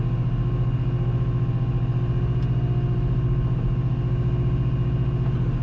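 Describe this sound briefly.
Skid steer engine running steadily, heard from inside the cab as the machine carries a full bucket of dirt, with a strong, even low hum.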